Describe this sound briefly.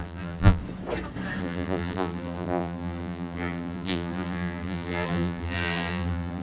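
A man panting and breathing hard from the effort of repeated sit-to-stand squats.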